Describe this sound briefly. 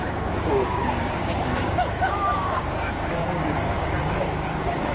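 A steady, low engine drone runs throughout, with a chatter of many people's voices over it.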